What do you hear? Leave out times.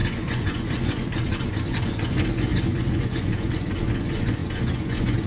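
A 1978 Chevy farm truck's V8 engine idling steadily as it warms up after a cold start.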